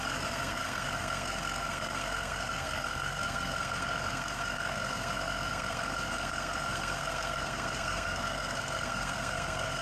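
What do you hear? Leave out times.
Ford 6.0L V8 diesel engine idling steadily.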